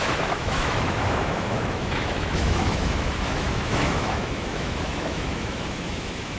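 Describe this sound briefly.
Heavy rain falling in a dense, steady rush, with occasional deep rumbles of thunder.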